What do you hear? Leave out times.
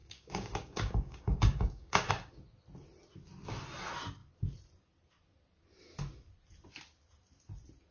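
Kitchen knife slicing raw chicken into pieces on a wooden cutting board.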